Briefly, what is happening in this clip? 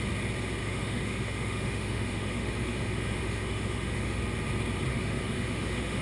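Antonov An-2's nine-cylinder radial engine and propeller running steadily in flight, a loud, even drone inside the cockpit.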